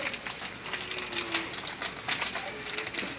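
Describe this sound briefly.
Irregular clicks and rustles of handling.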